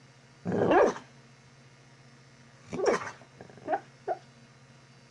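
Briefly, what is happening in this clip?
A sleeping dog barking in its sleep as it dreams.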